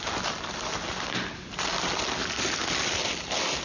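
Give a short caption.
Crinkling of plastic wrapping and rustling of fabric as a shirt is handled and unfolded.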